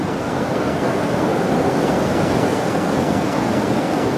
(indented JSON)
{
  "title": "Berlin, Görlitzer Ufer - wind in trees",
  "date": "2011-04-08 19:30:00",
  "description": "strong wind in trees at Görlitzer Park, Berlin",
  "latitude": "52.49",
  "longitude": "13.44",
  "altitude": "35",
  "timezone": "Europe/Berlin"
}